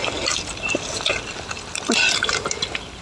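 Gloved hands digging and scraping into dry, cracked mud: faint, scattered crunches and crumbling clicks, with a longer crackle a little past halfway.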